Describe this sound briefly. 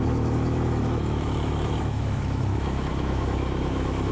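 Quad bike (ATV) engine running while being ridden, loud and continuous. Its pitch shifts up and down several times as the throttle changes.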